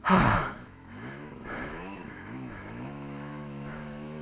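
A dirt bike's motor rising and falling in pitch, then holding a steady note, after a short loud breathy exhale about a third of a second in.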